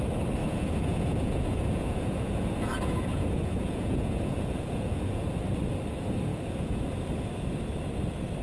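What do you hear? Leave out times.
Steady road and wind rumble from a car driving.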